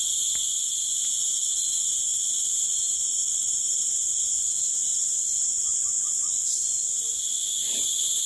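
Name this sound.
insects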